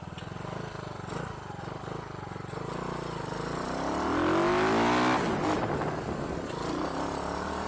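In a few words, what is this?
motorcycle engine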